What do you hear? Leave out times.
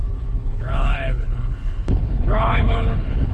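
Vehicle driving on the road, heard from inside the cab as a steady low rumble.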